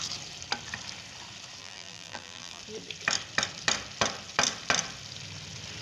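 Mutton and tomato curry sizzling in ghee in a karahi while it is stirred, at the frying stage where the ghee has separated on top and the last of the water is cooking off. A spoon knocks against the pan about six times in quick succession, roughly three a second, just past the middle.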